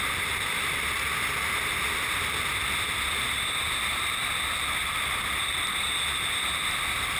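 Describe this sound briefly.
Steady rush of airflow over the microphone, mixed with the helicopter's rotor noise from above, heard by someone slung on a long line beneath the helicopter in flight.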